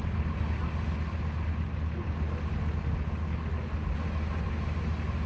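An engine idling steadily, a low even hum with some background noise.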